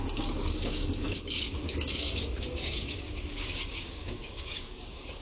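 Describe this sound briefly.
Meitetsu electric train rolling past close by on a curve: a steady low rumble of wheels on rail.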